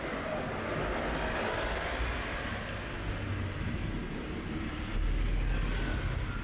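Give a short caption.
Road traffic passing on a city street.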